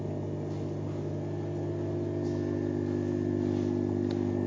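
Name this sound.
aquarium pump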